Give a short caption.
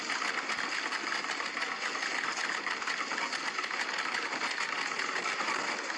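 Office typewriters clattering, a dense, continuous rattle of rapid keystrokes without a pause.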